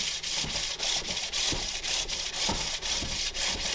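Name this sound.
chisel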